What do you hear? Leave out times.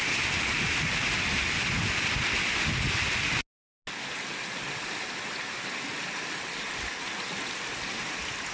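Fast-flowing spring-fed river rushing over rocks in whitewater: a steady, even rush.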